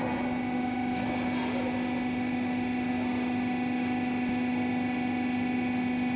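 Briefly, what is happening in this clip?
Hydraulic wheel testing machine running, most likely its electric-motor hydraulic pump.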